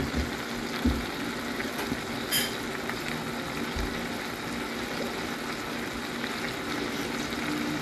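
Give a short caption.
Halibut steak cooking in lemon garlic butter in a skillet, the sauce giving a steady, even sizzle.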